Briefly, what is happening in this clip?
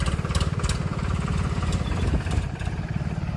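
Tractor's diesel engine running steadily under way.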